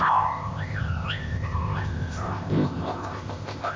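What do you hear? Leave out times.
Young Shih Tzu puppy whimpering in many short, high squeaks over a steady low hum.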